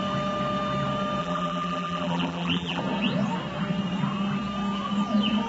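Kavo OP 3D Pro dental X-ray unit's motorised rotating arm driving into its patient-entry position after the patient positioning button is pressed. A motor whine rises to a steady pitch, winds down about halfway through, then winds up and runs again before slowing near the end.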